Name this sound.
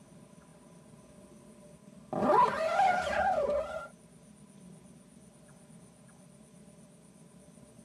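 snoring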